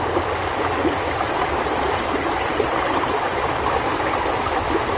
Chung Lu Keng River, 桃米里 Puli Township - Stream
Stream, Flow
Zoom H2n MS+XY